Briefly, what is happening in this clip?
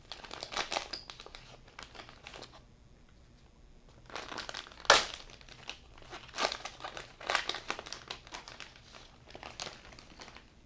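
Plastic wrapper of a trading-card rack pack crinkling and crackling in irregular bursts as it is pulled open and handled.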